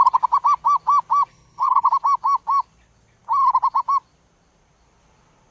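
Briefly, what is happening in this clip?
Zebra dove cooing.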